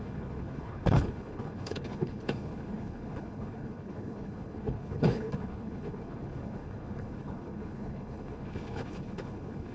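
Steady low rumble inside the cabin of a stopped vehicle, broken by two loud sharp knocks, about half a second in and again about four and a half seconds in, with a few lighter clicks and rattles between and near the end.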